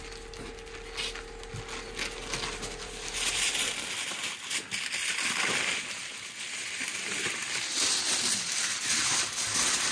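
Aluminium foil crinkling and rustling unevenly as it is folded and pressed around a paper-wrapped whole turkey, growing louder from about three and a half seconds in.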